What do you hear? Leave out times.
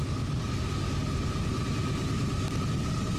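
Diesel freight locomotives approaching: a steady low rumble with a thin steady whine above it.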